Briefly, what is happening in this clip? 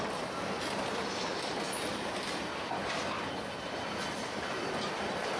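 A freight train's loaded open-top hopper cars rolling past, with a steady rumble and wheels clacking over rail joints.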